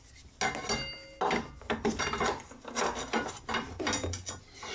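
Metal clinks and knocks from a Brembo front brake caliper, its new pads and the brake disc being handled as the caliper goes back on. There are a dozen or so separate knocks, a few of them ringing briefly, strongest about half a second in.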